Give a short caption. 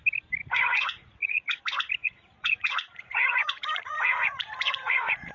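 Common quail calling: bursts of quick, sharp repeated notes with short breaks between them. This is a recorded quail call track of the kind played by hunters to lure quail into nets.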